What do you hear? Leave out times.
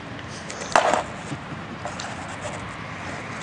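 Streetsurfing caster board knocking on asphalt.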